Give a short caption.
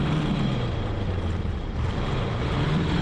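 Motorcycle engine running while riding, its pitch rising and falling again and again with the throttle, over steady wind and road noise.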